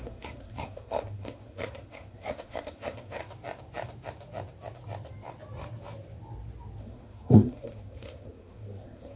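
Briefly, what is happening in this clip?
Plastic comb scratched against and close to a microphone.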